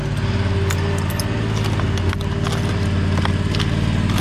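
Lawnmower's small engine running steadily and growing gradually louder as it approaches, with a few faint clicks.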